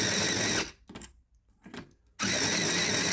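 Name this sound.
pencil sharpener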